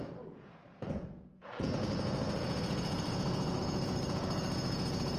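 Electric jackhammer chiselling into a concrete slab floor. A burst of hammering fades out about half a second in, there is a brief blip, and then a steady run of hammering starts about one and a half seconds in.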